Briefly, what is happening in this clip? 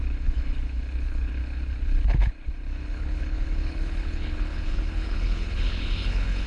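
Dirt bike engine running steadily under way on a gravel road, over heavy low wind and road rumble.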